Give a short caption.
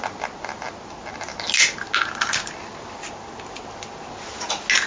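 A few utensil clinks and knocks.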